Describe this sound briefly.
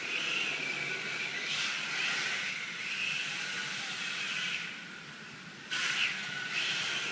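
Yokomo D-MAX 4WD electric RC drift car drifting on a hard polished floor. Its motor whine swells and drops in repeated throttle bursts that swing the tail out, with the tyres hissing as they slide.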